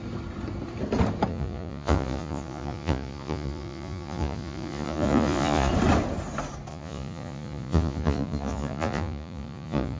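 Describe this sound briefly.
Hydraulic bin lifts on a Dennis Elite 6 refuse lorry working through a tipping cycle, with a steady hydraulic and engine hum. Wheelie bins are tipped into the hopper with repeated knocks and clatters of plastic bins and falling mixed recycling.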